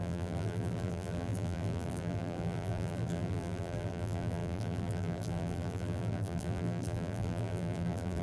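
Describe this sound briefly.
Wood fire burning in a fireplace: a steady low rush with many irregular sharp crackles and pops.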